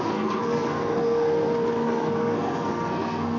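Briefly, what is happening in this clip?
Hitachi Zaxis 210F amphibious excavator's diesel engine running steadily under work, with a constant droning tone and a few light knocks.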